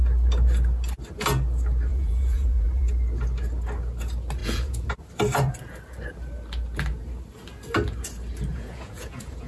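Sharp metallic clicks and knocks from a 19 mm socket and breaker bar on the caliper bracket bolts as they are slackened: three louder strokes among smaller ticks, over a low steady hum that stops about halfway through.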